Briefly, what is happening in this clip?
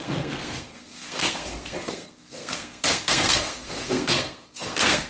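Plastic parcel wrapping and packing tape being cut and pulled open: irregular crinkling rustles broken by several sharp rips.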